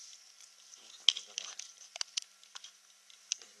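A puppy eating from a ceramic bowl: irregular sharp clicks and crunches of food and bowl, the loudest about a second in.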